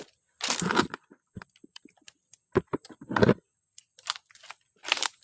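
Irregular crunches and snaps of dry twigs and leaf litter on the mangrove floor being trodden on and pushed aside, about ten sharp noises of varying loudness, over a thin steady high tone.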